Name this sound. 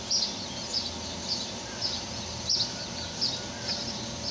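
bird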